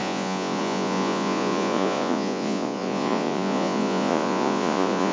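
Motorcycle running steadily while riding along a rough road, with wind and road noise on the microphone.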